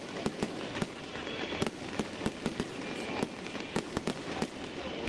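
Aerial fireworks going off: a dense, irregular run of bangs and crackles over a steady hiss.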